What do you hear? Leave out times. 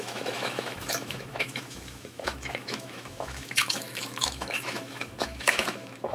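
A person chewing a mouthful of cheese pizza, with many small irregular mouth clicks and smacks.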